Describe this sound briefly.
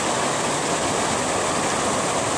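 Water spilling over a low stone dam into a rocky creek.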